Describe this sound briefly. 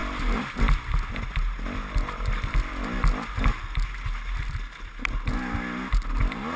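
KTM enduro motorcycle engine revving up and down as the bike rides a rough, muddy trail, with frequent knocks from bumps and a low wind rumble on the microphone.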